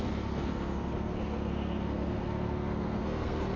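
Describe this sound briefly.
Racing kart's engine heard from onboard, running hard under load, its revs climbing slowly along the straights and dropping back for the corners, over steady wind and road noise.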